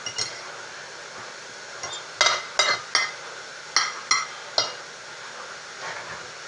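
Dishes and utensils being handled in a kitchen: a run of about eight sharp, ringing clinks in the middle, over a steady faint hiss.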